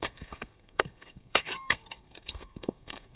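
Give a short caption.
Irregular sharp clinks and knocks of hard objects striking, in quick succession.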